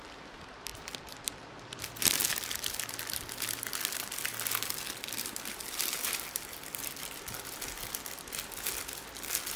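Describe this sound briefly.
Clear plastic packaging crinkling and crackling as it is pulled and torn open by hand without scissors, with irregular sharp snaps.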